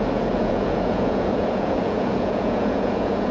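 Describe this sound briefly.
Steady road and engine drone heard inside a moving car's cabin.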